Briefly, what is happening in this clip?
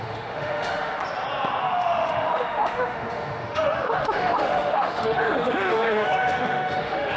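Volleyball rally indoors.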